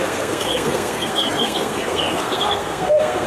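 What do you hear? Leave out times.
Mountain stream rushing and splashing over rocks in a small cascade, a steady wash of water, with brief high bird chirps now and then.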